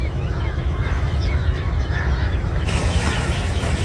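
Small birds chirping faintly and repeatedly over a steady low rumble.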